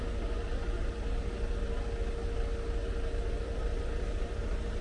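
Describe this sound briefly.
Parked diesel coach buses idling.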